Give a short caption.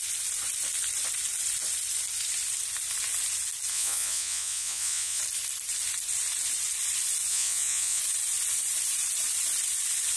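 Carrots, onions and sliced meat sizzling as they stir-fry in a nonstick pan, a steady hiss with a wooden spatula scraping and clicking against the pan now and then.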